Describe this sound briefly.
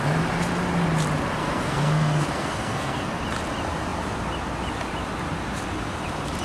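A road vehicle running through traffic, a steady hum and road noise.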